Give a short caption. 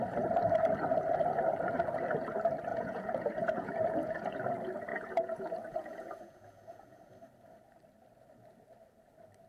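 Scuba diver's exhaled breath bubbling out of the regulator, heard muffled from an underwater camera.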